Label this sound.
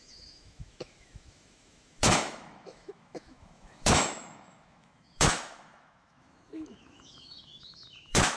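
pistol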